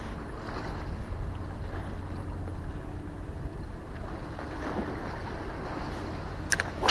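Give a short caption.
Steady low rumble of wind on the microphone over the open sea.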